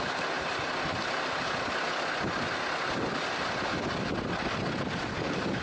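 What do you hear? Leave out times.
Off-road vehicle's engine running as it drives slowly over a wooden plank bridge.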